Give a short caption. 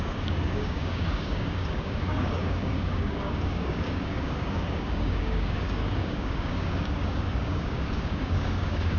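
Street ambience beside a busy avenue: a steady low rumble of road traffic.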